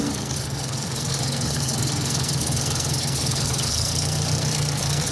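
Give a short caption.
1953 Ford Golden Jubilee tractor's inline four-cylinder gasoline engine running at idle.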